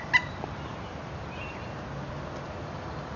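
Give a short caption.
Pileated woodpecker calling.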